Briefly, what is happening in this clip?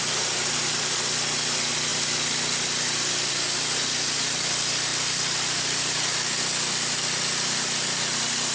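Gas-engine portable band saw mill running steadily, its band blade starting to cut along an old barn beam.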